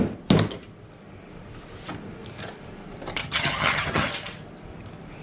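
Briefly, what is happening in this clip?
Hand tools knocking and scraping on wood at a workbench.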